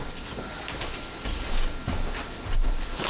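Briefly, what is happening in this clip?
Hands handling small lamp-kit parts and their plastic packaging: scattered clicks, knocks and rustles at irregular intervals, with a few low thumps.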